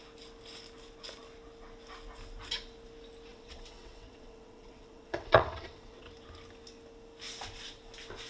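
Fillet knife slicing and scraping a walleye on a wooden cutting board, with small scattered clicks, and one sharp knock about five seconds in. A rustle follows near the end, over a faint steady hum.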